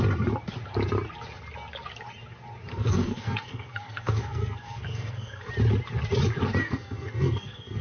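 Lioness snarling and growling in a series of loud bursts, the loudest right at the start.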